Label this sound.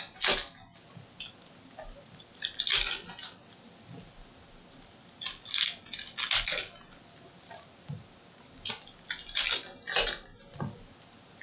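card pack wrapper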